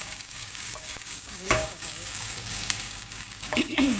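Chopped onion sizzling in hot oil in a pan, with a steady hiss. A wooden spoon stirs it, scraping against the pan about one and a half seconds in and again near the end.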